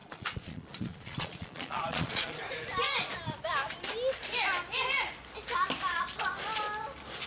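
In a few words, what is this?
children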